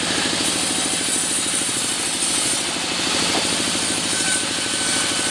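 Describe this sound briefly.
Sawmill band saw running steadily, its blade cutting through mahogany logs as they are fed along the table, with a constant machine hum underneath.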